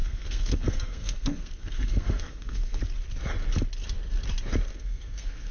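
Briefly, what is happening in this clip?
Single-speed mountain bike rolling along a dirt singletrack trail, with a constant low rumble and frequent short knocks and rattles as it goes over bumps.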